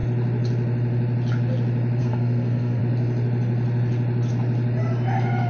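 A rooster crows once, faintly, about five seconds in, over a steady low electrical hum. Short crisp clicks of crunchy fried pork intestine being chewed are scattered throughout.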